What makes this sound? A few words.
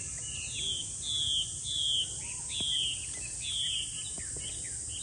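bird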